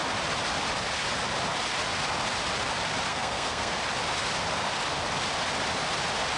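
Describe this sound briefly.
Steady, loud rushing noise of lava fountaining and spattering from a Kīlauea eruptive fissure, as gas and molten rock jet out of the vent.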